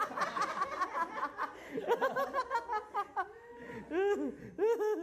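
Laughter: a person laughing in rapid repeated bursts, once about two seconds in and again from about four seconds in.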